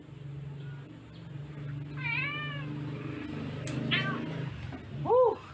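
Siamese cat meowing in protest while her claws are being clipped: three drawn-out meows that rise and fall in pitch, the last one near the end the loudest. Two sharp clicks come about three and a half seconds in.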